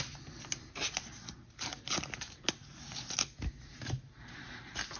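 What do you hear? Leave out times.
Trading cards and a clear plastic card sleeve being handled, in short scattered rustles and clicks as the cards are sleeved and laid down on a mat.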